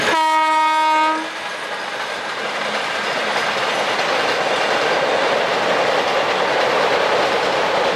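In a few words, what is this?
freight train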